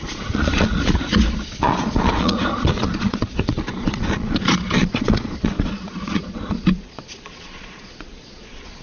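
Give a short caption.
Close rustling and knocking with many irregular clicks, from a hand-held camera and the hunter's clothing being moved in a tree stand.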